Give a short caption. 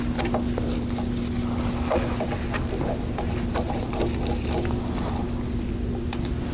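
Sporadic light clicks and taps of a screwdriver and gloved hands working at the motor end of a Graco E-10 proportioner.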